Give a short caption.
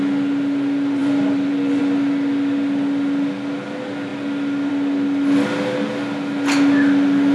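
Steady hum on one pitch.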